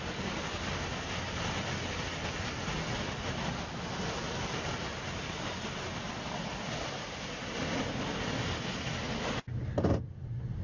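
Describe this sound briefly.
A few coin clicks at a coin-op car wash pay station.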